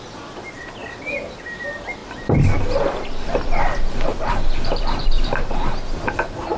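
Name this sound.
rolling pin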